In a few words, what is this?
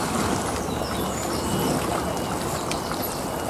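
wind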